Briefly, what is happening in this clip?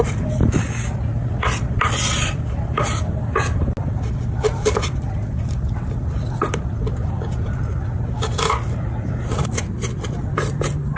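Chef's knife slicing and mincing fresh ginger on a wooden cutting board: uneven, scattered knocks of the blade on the wood.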